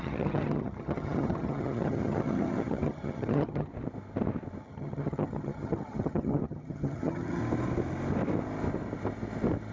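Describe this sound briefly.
Motorcycle engine running while riding, its pitch rising and falling through the bends, with wind buffeting the microphone.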